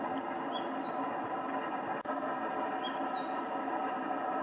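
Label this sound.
bird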